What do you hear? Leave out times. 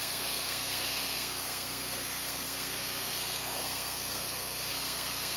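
A pressure-washer jet sprays water onto a car's bare metal floor pan, rinsing off foamy cleaner with a steady hiss and a faint steady low hum underneath.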